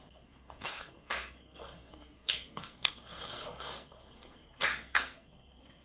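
Close-miked eating noises: a series of sharp, wet mouth smacks and clicks from chewing, about eight in all, irregularly spaced.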